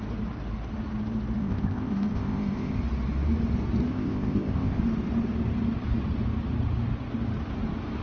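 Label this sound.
fire truck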